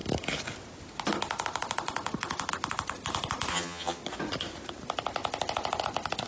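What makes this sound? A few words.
tapping on plastic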